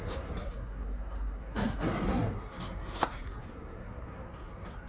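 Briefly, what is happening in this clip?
Soft handling noises of a paper cup and a ball of oat cookie dough being pressed into it by fingertips: faint rubbing and scraping.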